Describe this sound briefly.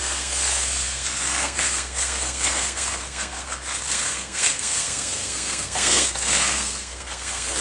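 A cloth rag rubbed over a spoked motorcycle wheel rim in repeated, irregular wiping strokes, cleaning the rim so stick-on balance weights will hold.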